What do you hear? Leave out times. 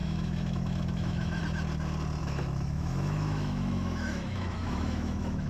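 Off-road rock-crawler buggy engines running.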